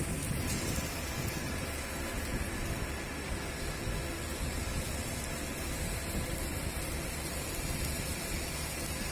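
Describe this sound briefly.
Submerged arc welding station running on a pipe seam.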